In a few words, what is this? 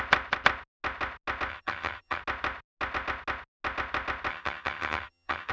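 typewriter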